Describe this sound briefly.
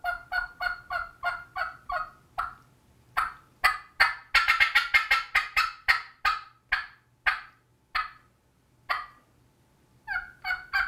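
Match Maker three-reed latex diaphragm turkey call with a bat-wing cut, blown by mouth, imitating a hen turkey: strings of two-pitch yelps with a few single notes, broken up by louder, faster runs of rapid notes. The last series is softer.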